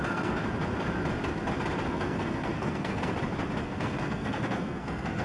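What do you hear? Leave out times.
New York City subway 1 train of R62A cars running on elevated steel track: a continuous rumble and clatter of wheels over the rails.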